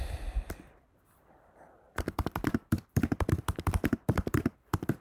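Typing on a computer keyboard: a fast, uneven run of key clicks that starts a little past one and a half seconds in.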